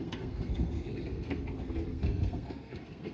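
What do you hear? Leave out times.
Loaded sugarcane bins of a two-foot-gauge cane train rolling past, wheels rumbling and clicking over the rail joints.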